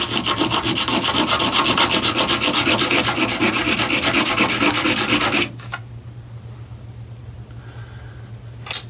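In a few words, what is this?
rubbing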